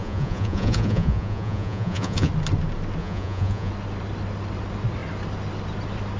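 Boat motor running steadily, a low hum, over water and wind noise. A few short clicks and knocks come about a second in and again around two and a half seconds in.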